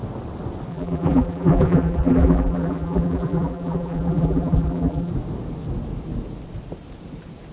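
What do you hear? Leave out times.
Thunder rolling in long, low rumbles that swell and die away.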